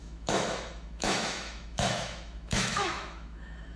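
Four sharp, hard cracks about three-quarters of a second apart, each trailing off quickly: cooked brown crabs' hard shells being knocked in an attempt to crack them open, the shell too hard to give.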